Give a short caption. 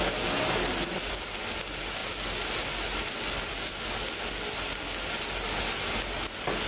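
Chopped vegetables in tomato sauce sizzling steadily in a stainless saucepan as a splash of cognac cooks down until the pan is nearly dry.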